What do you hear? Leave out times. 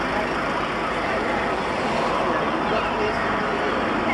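Bulleid Battle of Britain class light Pacific 34067 Tangmere working its train across the harbour viaduct, heard across the water as a steady, even noise with no clear beat.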